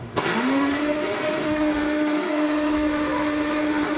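Countertop blender switching on about half a second in, its motor quickly spinning up with a rising whine and then running at a steady pitch as it purées a wet chermoula sauce of herbs, spices, olives, onion and lemon juice.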